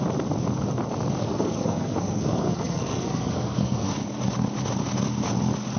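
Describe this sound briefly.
A vehicle engine running steadily, with wind rushing over the microphone.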